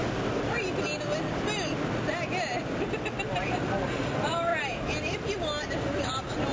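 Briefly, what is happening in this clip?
Busy city street noise: a steady wash of traffic with people's voices nearby.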